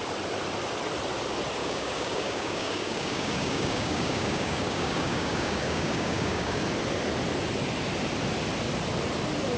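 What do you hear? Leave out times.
Waterfall and rapids rushing over rock.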